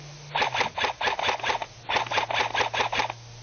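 A replica AK-pattern rifle firing three full-auto bursts of sharp shots, about eight a second, over a steady low hum.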